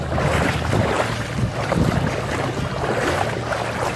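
Wind buffeting the microphone over shallow sea water lapping, with a low steady hum underneath.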